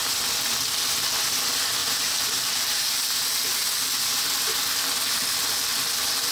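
Sliced onion, carrot and bell pepper stir-frying over high heat in a wok with soy and oyster sauce, turned with a wooden spoon: a steady sizzle.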